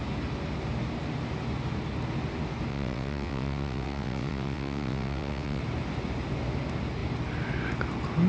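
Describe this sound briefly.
Steady low background rumble with no distinct events.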